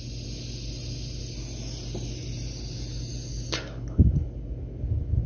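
A long draw on a vape pen, air hissing steadily through the cartridge for about four seconds, then a few low puffs as the vapour is breathed out. The hiss shows the repaired cartridge, its pulled-out wire rethreaded, is firing again.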